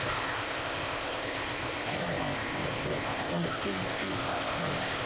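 Hair dryer blowing steadily, with voices talking over it in the middle.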